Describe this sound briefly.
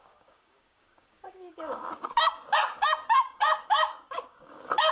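Cocker spaniel puppy barking excitedly at a spin mop.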